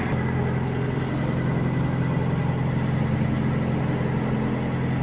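Kenworth truck's diesel engine idling with a steady low drone and a faint, steady high tone above it.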